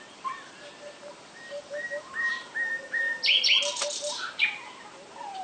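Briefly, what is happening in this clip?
Nightingale singing: varied phrases of repeated whistled notes.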